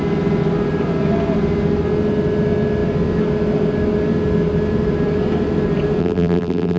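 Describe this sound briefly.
Diesel engine of a compact earthmoving machine running steadily at work.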